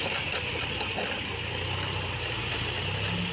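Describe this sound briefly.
Diesel tractor engines running steadily under load as front loaders dig and lift sand.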